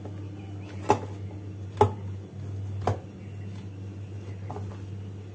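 Maida dough being kneaded by hand in a stainless steel bowl, with about four sharp knocks of the bowl as it is pushed against the counter, over a low steady hum.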